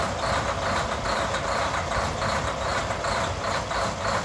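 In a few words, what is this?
truck engine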